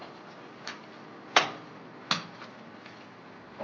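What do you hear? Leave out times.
Wet gypsum plaster being pressed and smeared onto a wall by hand.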